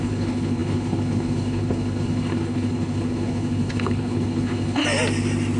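Steady low machine hum made of several pitches at once. About four and a half seconds in comes one short, sharp sound that slides down in pitch, and another brief one near the end.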